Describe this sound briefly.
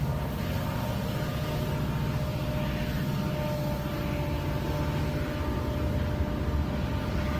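CSX freight train's diesel locomotive sounding its multi-tone air horn in two spells of blasts.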